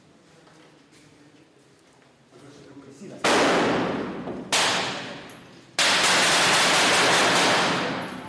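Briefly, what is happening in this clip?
Rifle fire at close range inside a room.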